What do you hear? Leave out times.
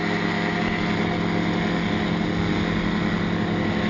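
Motor hang glider (trike) engine throttled up to full power for takeoff.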